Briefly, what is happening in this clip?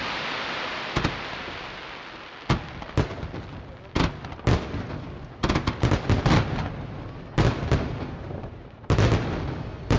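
Aerial firework shells bursting in rapid succession, sharp bangs coming close together in clusters.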